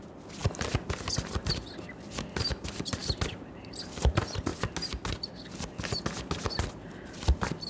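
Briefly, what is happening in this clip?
Tarot cards being shuffled by hand: a fast, uneven run of soft clicks and slaps as the cards riffle against each other.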